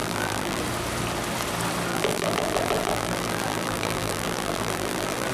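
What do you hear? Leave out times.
Pot of basmati rice boiling hard on a high flame as its last water cooks off, a steady crackling hiss of bubbles bursting through the grains.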